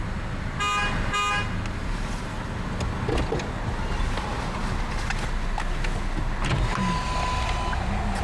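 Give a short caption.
A car engine running steadily.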